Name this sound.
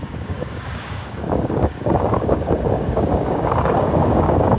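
vehicle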